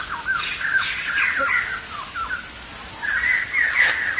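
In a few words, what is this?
mud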